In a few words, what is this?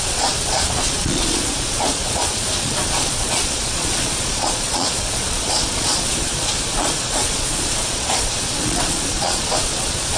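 pencil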